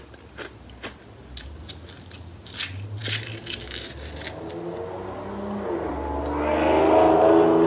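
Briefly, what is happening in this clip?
Chewing and spoon scraping on soft, crunchy coconut meat.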